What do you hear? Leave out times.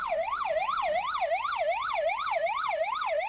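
Fire engine siren on an IVECO Magirus fire truck sounding a fast yelp.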